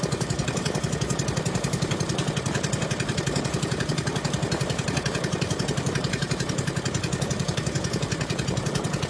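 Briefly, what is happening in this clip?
Outrigger fishing boat's small engine running steadily under way, a fast, even mechanical beat that holds unchanged throughout.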